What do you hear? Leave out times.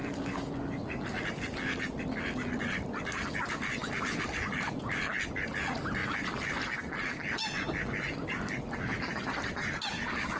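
Ducks quacking in many quick, repeated calls, over a steady low background rumble.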